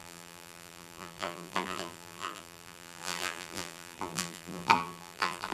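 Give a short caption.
Scattered metallic clinks and knocks of a spoked front wheel's hub, spindle and spacers being fitted between a BSA C15S's front forks.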